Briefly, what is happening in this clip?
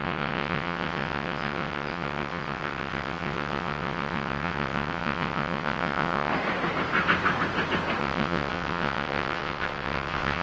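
Double-headed steam train approaching.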